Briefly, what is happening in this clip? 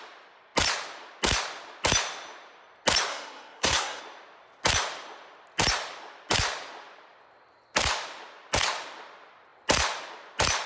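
CZ Scorpion EVO 3 S1 9mm semi-automatic carbine firing about three dozen single shots, each a sharp crack with a short echoing tail.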